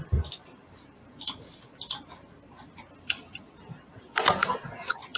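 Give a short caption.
Scattered clicks and taps at a computer keyboard and mouse.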